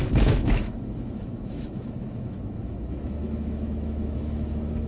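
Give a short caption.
Car engine and road rumble heard from inside the cabin while driving, a steady low hum that swells in stretches. It is broken by three sharp knocks spread through it.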